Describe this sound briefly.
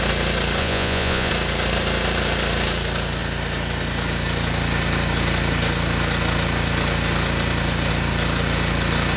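Small single-cylinder Honda engine of a gas pressure washer used as a drain jetter, running steadily under load while driving the pump.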